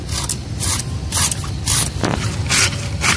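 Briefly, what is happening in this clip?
Fresh cabbage being sliced very thin on a boti.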